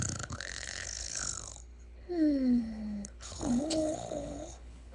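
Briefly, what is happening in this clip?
Exaggerated comic snoring.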